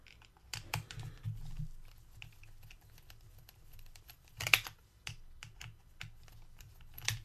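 Hands handling the plastic front bumper and small parts of an RC car chassis: a run of light plastic clicks and taps, with a sharper knock about four and a half seconds in and another near the end.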